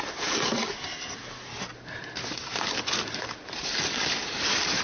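Packing paper crinkling and rustling in irregular crackles as a wrapped camera is pulled out of a cardboard box.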